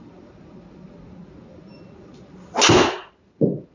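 Cobra King SpeedZone driver striking a Titleist Pro V1x golf ball on a full swing: one loud, sharp impact near the end, followed about half a second later by a softer, duller thud.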